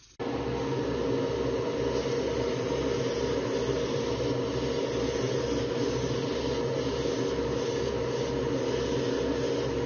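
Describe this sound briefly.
Sandpaper rubbing on a resin model car body.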